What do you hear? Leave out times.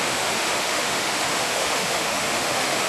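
Steady loud rush of a river in flood, muddy water churning through rapids over rocks, swollen by heavy monsoon rain.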